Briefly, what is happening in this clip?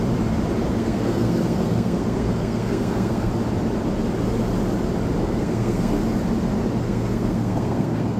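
R143 subway train pulling out of the station: a steady low hum with wheel noise on the rails, and a faint motor whine that rises in pitch as it picks up speed.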